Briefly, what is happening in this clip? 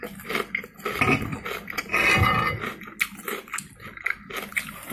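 Close-up chewing of fried eggs, sausage and fresh cucumber, with sharp clinks and scrapes of a metal spoon and fork against a frying pan scattered throughout.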